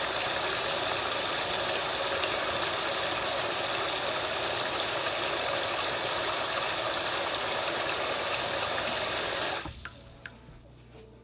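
Faucet spray pouring into a basin already full of water: a steady rushing splash that cuts off suddenly about ten seconds in, leaving only faint small clicks.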